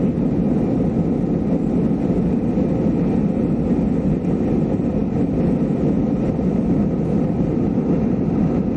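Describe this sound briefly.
Steady cabin noise of an Airbus A320-214 climbing after takeoff: its CFM56 engines at climb power and air rushing past the fuselage, heard from inside the cabin as an even, loud low rumble that does not change.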